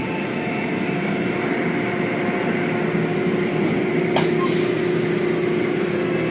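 Automatic tunnel car wash running: cloth-strip curtains and water spray working over a foam-covered car, with a steady machinery hum and a sharp click about four seconds in.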